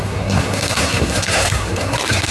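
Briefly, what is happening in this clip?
Hands unpacking a cardboard parcel: scattered taps, scrapes and tape being picked and pulled at the box.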